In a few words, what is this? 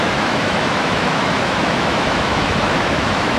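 creek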